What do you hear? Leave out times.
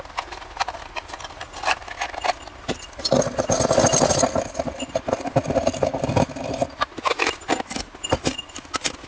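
Camp cooking gear being handled on a wooden crate: scattered knocks, clicks and clinks as a gas canister, a small folding stove and a nested metal cook pot are set down and fitted together.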